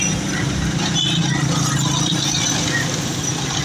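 Steady hum of road traffic, with faint voices.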